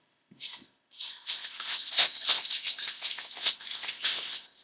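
Foil wrapper of a trading-card pack crinkling and tearing as it is ripped open by hand, with a dense, crackly rustle lasting about three and a half seconds.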